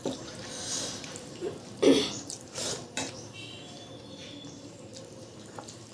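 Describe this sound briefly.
A hand mixing rice into thin lentil dal on a steel plate: wet sounds of sloshing and squeezing, with scattered clicks and taps of fingers on the plate.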